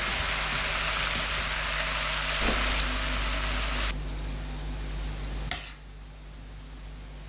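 Teriyaki sauce bubbling and sizzling hard in a frying pan around pieces of spotted mackerel as it reduces and thickens. The sizzle cuts off about four seconds in, and a single sharp click follows near the end.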